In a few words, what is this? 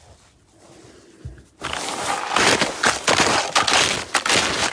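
crunching noise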